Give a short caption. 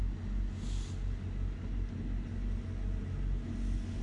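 Small boat's engine running under way.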